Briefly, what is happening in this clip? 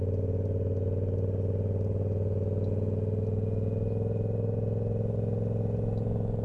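Yamaha R7's parallel-twin engine running through a Toce full exhaust system while riding, holding a steady engine speed.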